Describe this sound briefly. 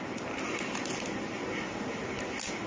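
Stiff white paper being handled and pressed into a ring.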